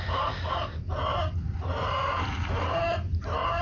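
Chickens clucking in short runs of calls with brief pauses between.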